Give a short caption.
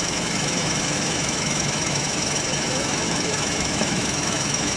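Hydraulic metal-shavings briquetting press running: a steady mechanical din from the press and its hydraulic power unit, with a steady high-pitched whine over it.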